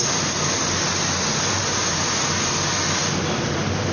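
Steady machinery hum with rushing air noise. A higher hiss joins just after the start and stops about three and a half seconds in.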